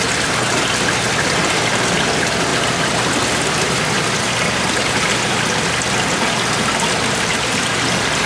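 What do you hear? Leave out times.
Fish tank water circulation: a steady, unbroken rush of trickling water.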